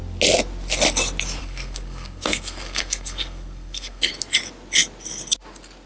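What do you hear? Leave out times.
Table knife cutting through the crisp baked pastry crust of a small apple hand pie on a ceramic plate. It makes a series of short crunches and scrapes.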